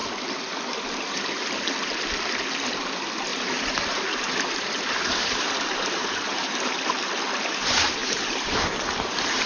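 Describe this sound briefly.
Small, shallow mountain creek flowing steadily over rocks and gravel, with a few brief clicks.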